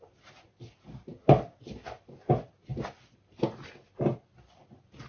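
Hands squeezing and clumping shortcrust pastry dough together in a plastic mixing bowl, a little water just added: a string of soft, irregular squishing and knocking sounds, about one or two a second.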